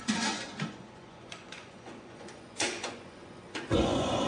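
Metal clanks from a wok lid and the cookware: a hit with a brief metallic ring just after the start, then a sharp click. Near the end a steady rushing noise starts suddenly, lasts about a second and cuts off abruptly; it is the loudest sound here.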